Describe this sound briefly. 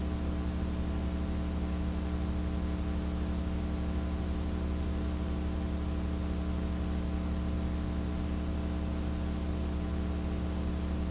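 Steady electrical mains hum with a constant hiss, unchanging throughout; no arena sounds stand out above it.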